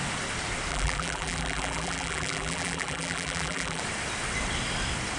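Steady low hiss of room tone, with one soft low thump about half a second in.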